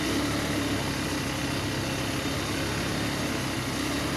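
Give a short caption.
ATV engines running steadily on a dirt trail.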